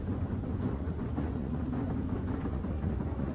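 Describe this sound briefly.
London Underground escalator machinery running with a steady low rumble, mixed with the footsteps and bustle of a crowd of commuters in a tiled station passage.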